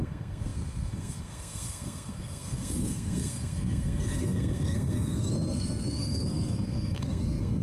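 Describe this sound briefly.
Wind buffeting the microphone in gusts.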